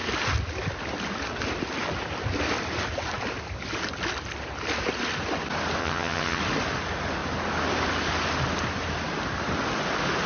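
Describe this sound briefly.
Water rushing and splashing past a sailboat's hull, with wind on the microphone and no engine running: the boat is under sail alone.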